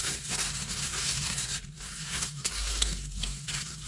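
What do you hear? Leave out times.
A burger wrapper being unfolded and opened by hand: continuous paper crinkling and crackling.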